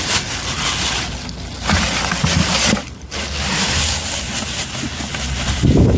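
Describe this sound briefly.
A plastic carrier bag rustling and crinkling as it is handled and pushed into a plastic bucket.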